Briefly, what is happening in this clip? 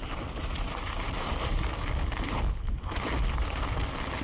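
Wind buffeting the microphone of a mountain bike's point-of-view camera on a fast descent, with the tyres crunching over loose gravel and the bike rattling. The noise thins out briefly a few times.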